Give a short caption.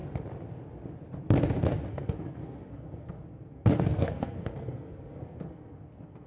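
Daytime fireworks.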